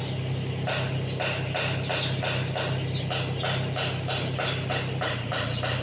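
Mini excavator's diesel engine running steadily, with a regular clicking on top of it, about three clicks a second.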